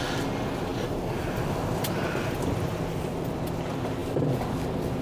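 Diesel engine of a tipper lorry running steadily at low revs, heard from inside the cab while the truck creeps round a turn. A brief thump comes about four and a half seconds in.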